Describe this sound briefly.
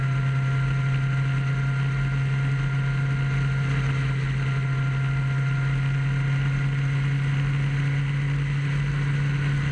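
Vehicle engine running at steady cruising speed on a highway, a strong low hum whose pitch creeps slightly upward, with steady road noise.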